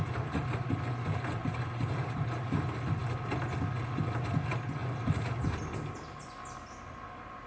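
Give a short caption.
Enxuta Master 3 front-loading washing machine in its wash cycle.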